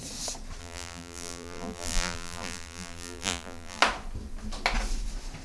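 Aluminium top case of a 2007 MacBook Pro being pressed down around its edges, with rubbing of hands on the metal and several soft clicks as its clips snap into place.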